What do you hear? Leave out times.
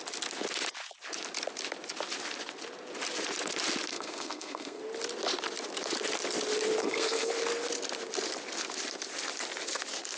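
Long-handled loppers snipping thin apple shoots: a scattered run of sharp snips and clicks, with twigs rustling and crackling as cut shoots drop through the branches.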